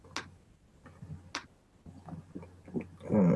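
Two sharp computer mouse clicks about a second apart.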